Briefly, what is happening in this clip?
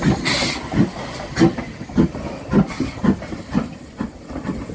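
Ivatt Class 2MT 2-6-2T steam tank locomotive No. 41298 moving slowly past at close range, with a steady hiss of steam.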